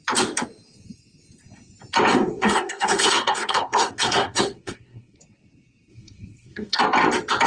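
Hand tools and metal brake-line fittings being handled, clinking and rattling in three bursts with a short pause between the last two.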